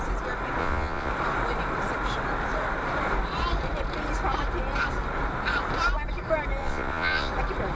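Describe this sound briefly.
Steady road and engine noise inside a car's cabin, cruising at a constant speed, with a low rumble underneath.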